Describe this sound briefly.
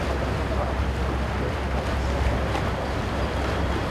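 Wind buffeting the microphone over open harbour water, a steady low rumble with a wash of water noise.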